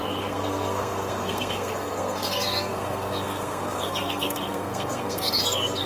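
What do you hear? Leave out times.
Wild songbirds chirping and singing in a steady chorus.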